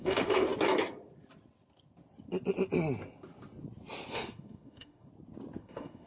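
Hand work on fuel line fittings at a fuel pump sending unit: rustling of hoses being handled and light clicks of an adjustable wrench on the fittings, with two louder rustles near the start and about four seconds in. A short whine falling in pitch sounds about three seconds in.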